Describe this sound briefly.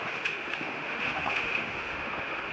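Shallow creek water running steadily over a rocky bed, with scattered short splashes and clicks as someone wades and works a dip net in the water.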